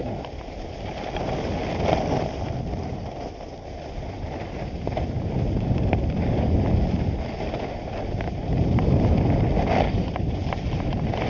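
Skis sliding and scraping over groomed snow on a downhill run, with wind rushing over the camera's microphone. The noise swells and eases every few seconds, with a few sharp clicks.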